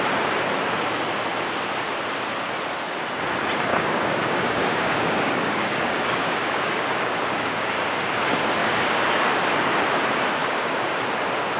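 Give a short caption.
Ocean surf breaking and washing up a sandy beach.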